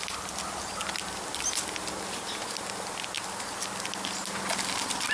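Grackles and blue jays foraging on dry forest-floor litter: irregular sharp taps and light rustles from pecking and hopping on wood and debris.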